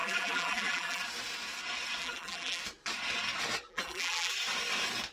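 Electric arc from a Daiden inverter stick welder at 150 amps, crackling and hissing as the electrode is pushed through thin metal to cut it rather than weld it. The arc breaks off for a moment about three seconds in and again about four seconds in, restrikes each time, and then stops just before the end.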